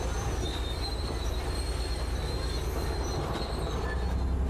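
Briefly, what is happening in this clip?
Bulldozer's diesel engine running steadily under a constant high squeal from its steel tracks.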